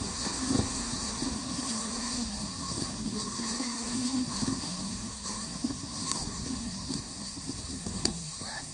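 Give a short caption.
KTM Freeride 350's single-cylinder four-stroke engine running under a rider, its pitch rising and falling again and again with the throttle. Frequent short knocks sound over it.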